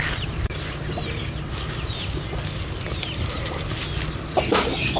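Chickens clucking faintly, with scattered short bird calls over a low steady rumble, and a few sharp knocks near the end.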